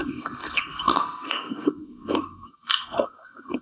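Baked banana chips being chewed with the mouth closed, close to the microphone: an irregular run of crisp crunches and cracks, a few louder ones standing out.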